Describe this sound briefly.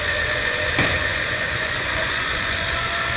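Electric go-kart running at speed, heard from the kart itself: a motor whine that rises and falls in pitch as it speeds up and slows for the corners, over steady rushing noise, with a couple of short knocks.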